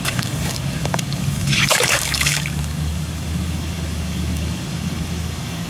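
A few faint clicks, then about two seconds in a single splash as a released peacock bass goes back into shallow lake water.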